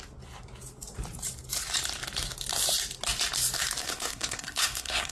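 Foil wrapper of a Pokémon booster pack being torn open and crinkled by hand; crackling starts about one and a half seconds in and grows loudest near the end.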